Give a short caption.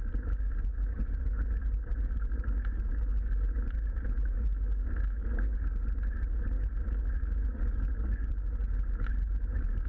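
Mountain bike climbing a gravel road, heard through the mounted action camera: a loud, steady low rumble of tyres on gravel and vibration through the mount, with no breaks.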